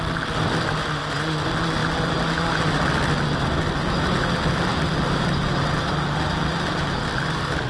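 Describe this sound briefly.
WLtoys V303 Seeker quadcopter's motors and propellers buzzing steadily, heard up close from the drone's own camera, the pitch wavering as the motor speeds change in flight.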